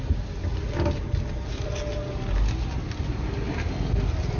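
Light metal clicks and knocks from a fold-out sheet-metal monitor tray on an ambulance stretcher base being folded away, a few separate knocks over a low steady rumble.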